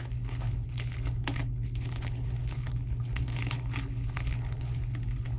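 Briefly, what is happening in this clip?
Thin blocks of plain white gym chalk snapped and crushed in the hands, a string of irregular dry crunches and sharp snaps as the chalk breaks and crumbles into powder. A steady low hum runs underneath.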